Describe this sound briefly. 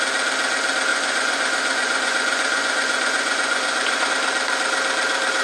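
Oil film strength tester running under load: its electric motor turns a ring through the engine oil against a weighted test sample, giving a constant mechanical hum with a steady whine and no change in speed.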